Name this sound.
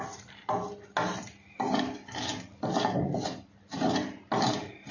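spoon and pan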